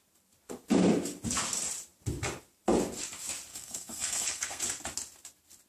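Cats' paws thumping and scrabbling on a wooden floor as they chase a laser dot. There is a loud thump about half a second in and another about two and a half seconds in, each followed by scattered patter and scrabbling that dies away near the end.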